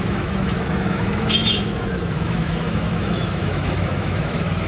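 Steady low rumble of background road traffic, with a few faint light clicks over it.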